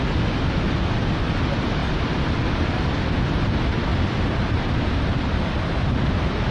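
Steady rushing of the Lower Falls of the Yellowstone River, mixed with wind buffeting the microphone in a low, uneven rumble.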